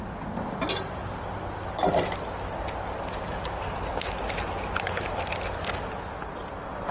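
Propane camp stove burner hissing steadily under an enamelware pot of boiling water. About two seconds in the enamel lid clanks as it is lifted off, then broccoli florets and baby carrots drop into the water with a few small splashes and clicks.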